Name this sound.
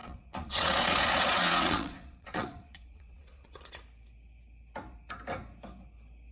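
power drill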